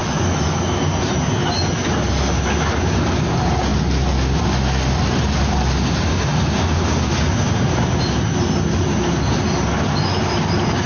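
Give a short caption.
Tram running along street rails, heard from inside the car.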